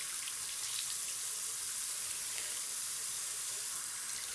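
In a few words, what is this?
water tap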